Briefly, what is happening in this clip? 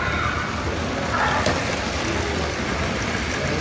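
Busy exhibition-hall background: a steady hum and noise with faint, indistinct voices.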